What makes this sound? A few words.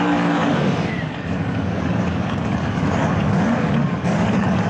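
drag car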